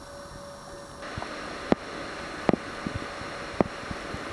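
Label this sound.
outdoor ambience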